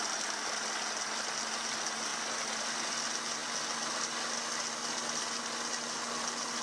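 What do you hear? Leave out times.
Philips HR2505 Multichopper's electric motor running its ChopDrop blade through one large hard carrot.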